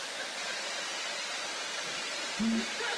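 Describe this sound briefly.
Hand-held hair dryer blowing with a steady rush of air.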